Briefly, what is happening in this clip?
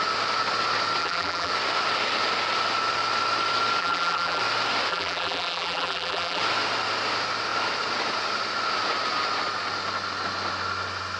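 Yamaha XJ6S's 600 cc inline-four engine pulling away from a slow corner.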